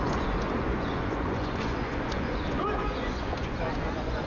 Berlin: Vermessungspunkt Maybachufer / Bürknerstraße - Klangvermessung Kreuzkölln ::: 15.04.2011 ::: 11:48
Berlin, Germany, 15 April